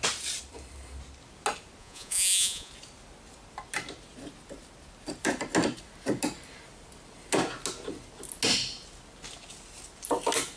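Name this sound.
ratchet wrench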